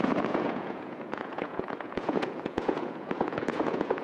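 Fireworks display: many aerial shells bursting, a rapid, irregular run of bangs over a continuous wash of noise.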